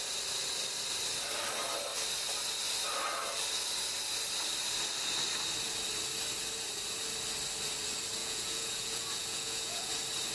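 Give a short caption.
Woodworking machinery running steadily with a constant high hiss.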